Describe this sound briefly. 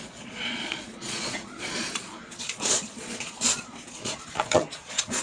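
Noodles being slurped and chewed from chopsticks: a run of irregular, noisy sucking slurps.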